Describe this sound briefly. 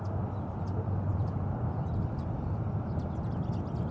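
Street-side outdoor ambience: a steady low rumble, with faint high chirping trills now and then.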